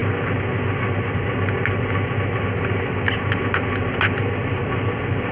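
Paco Rabanne 1 Million perfume bottle being handled and sprayed: four short, sharp puffs or clicks from about a second in, the last two about half a second apart. Under them is a steady low hum.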